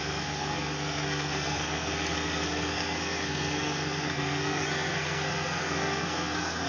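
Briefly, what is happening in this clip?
Vehicle engine idling steadily, heard from inside the cab.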